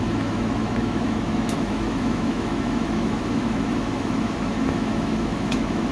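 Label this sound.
wood stove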